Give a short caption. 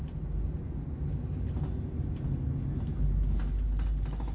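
Alexander Dennis Enviro 400 double-decker bus on a Dennis Trident chassis, heard from the upper deck while under way. Its engine and road rumble run steadily under frequent rattles from the body and fittings.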